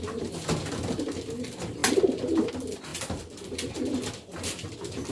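Domestic pigeons cooing, a low throbbing that swells and fades over and over, with a few sharp taps among it, the loudest about one and a half seconds in.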